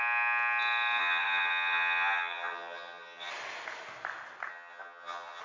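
Gym scoreboard horn blaring for about two and a half seconds before cutting off, followed by voices and general gym noise.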